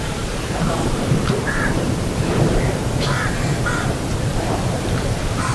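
Birds calling in short, separate calls, roughly one every second or so, over a steady low rumble of outdoor ambience.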